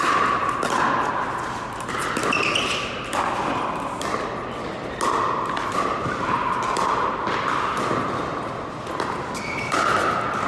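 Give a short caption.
Pickleball paddles striking a hard plastic ball: sharp pops at irregular spacing, each with a short ringing tail in a large hall.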